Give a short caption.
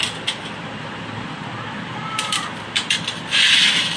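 Scattered rubbing and clicking handling noises over a steady hiss.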